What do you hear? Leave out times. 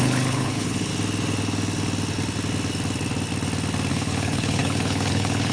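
Harley-Davidson Sportster 72's 1200 cc V-twin engine running steadily while riding.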